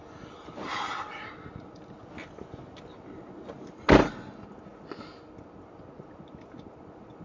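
A single sharp knock inside a car about four seconds in, over a quiet background with a brief rustle near the start and a few faint small clicks.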